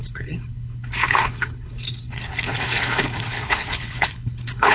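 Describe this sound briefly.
Plastic bag crinkling and rustling as jewelry is handled.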